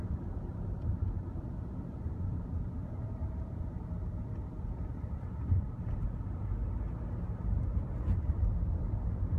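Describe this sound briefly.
Road and engine noise of a car driving in traffic, heard from inside the cabin: a steady low rumble with a few light clicks.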